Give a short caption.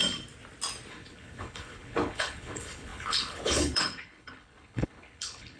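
People eating: spoons scraping and clinking against a pan and bowls, mixed with chewing and lip-smacking, heard as a string of short, irregular clicks and smacks.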